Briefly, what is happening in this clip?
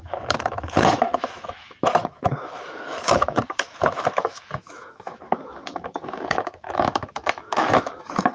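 Clear plastic blister packaging crackling and crinkling, with scratching and tearing as it is worked off its cardboard backing card by hand. Irregular crackles and clicks come in clusters.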